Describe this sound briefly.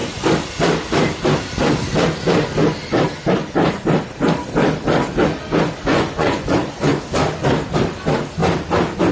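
Steam tank locomotive working a train past at close range.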